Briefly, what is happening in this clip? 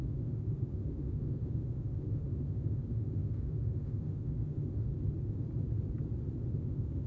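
Steady low rumble of an Embraer airliner's engines and airflow, heard inside the passenger cabin during the climb after takeoff.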